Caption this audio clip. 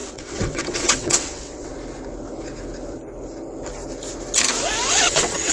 Sound effects > Vehicles
VEHMech-Samsung Galaxy Smartphone, CU Seatbelt, Click, Release, Zuzzes Nicholas Judy TDC
A seatbelt clicking and releasing with nylon zuzzes.
foley, Phone-recording, nylon, release, zuzz, click, seatbelt